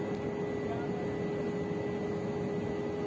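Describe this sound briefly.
Steady mechanical hum and rushing noise from a large cargo ship's machinery, with a few held tones and no change in level.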